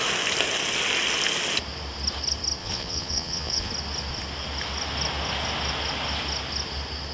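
A steady rushing noise for about two and a half seconds, then a sudden cut to insects chirping in a fast, regular pulse, several chirps a second, over a low pulsing hum.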